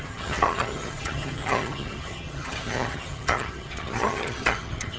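Irregular sharp metallic clicks close to the microphone, roughly one every half second to second, from the basketball hoop's height-adjustment hardware on the pole being handled.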